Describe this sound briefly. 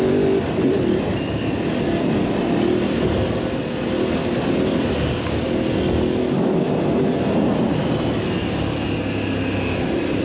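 Twin-cylinder adventure motorcycle engine running under way, revving up and easing off through the gears.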